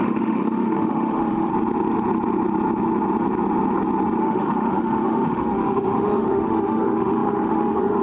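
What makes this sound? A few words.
outboard motor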